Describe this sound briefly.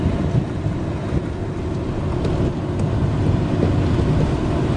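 Steady low road-and-engine rumble inside a moving car's cabin.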